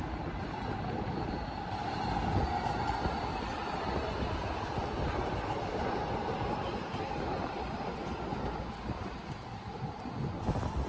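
Low-floor articulated tram passing close by on street track: a steady rumble of steel wheels on rail with a whine running through it. Near the end it gives way to another tram running on street track.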